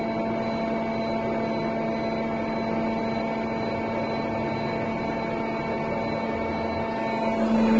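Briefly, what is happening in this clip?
Hydraulic steel plate stitching machine running with a steady motor hum.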